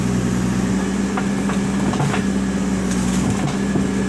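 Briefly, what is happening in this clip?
Diesel engine of a Case 580 Super M backhoe loader running at a steady hum while the backhoe arm works. Several sharp knocks are scattered through it as the steel bucket strikes and shifts the concrete culvert pipes.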